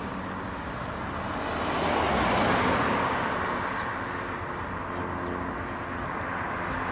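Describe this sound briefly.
Ford Transit ambulance driving past, its engine and tyre noise swelling and fading.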